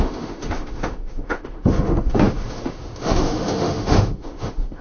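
A large thin sheet of 5.5 mm plywood being tilted and lowered onto a floor, its edges scraping and knocking several times against the floor and kitchen units.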